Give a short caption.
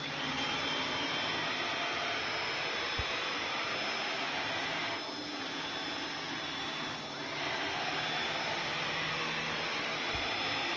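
Mini CNC router running a toolpath, its 500W spindle turning at high speed while the stepper-driven axes move.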